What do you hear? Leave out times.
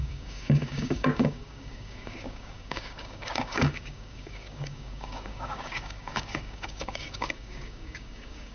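Handling sounds of a smartphone being unboxed: sharp taps and knocks of the phone and the cardboard box and tray against a table.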